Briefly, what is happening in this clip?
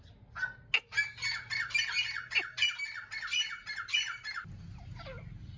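Grey francolin calling: a few sharp, harsh notes.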